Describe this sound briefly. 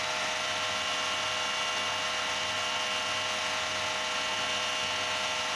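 Zanussi washer dryer in its drying test: the drying fan motor running with a steady whine over a broad hiss, a fan motor the owner knows to be noisy, while the drum motor turns the drum.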